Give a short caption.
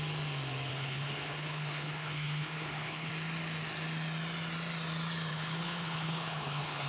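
Case IH Super Farm pulling tractor's turbocharged diesel engine running flat out under the load of the pulling sled, a steady loud drone with a high whistle that slowly falls in pitch.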